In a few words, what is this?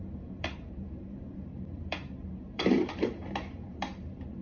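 metronome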